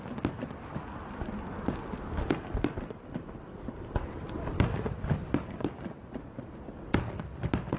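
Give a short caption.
Aerial fireworks shells bursting overhead: an irregular string of sharp booms, dozens in all, some in quick clusters.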